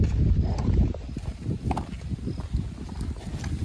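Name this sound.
dog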